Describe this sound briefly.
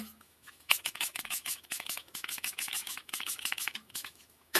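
Paper towel rubbing over a steel 160 mm bicycle disc brake rotor in quick scratchy wiping strokes, with a few sharp clicks. The rotor is being degreased.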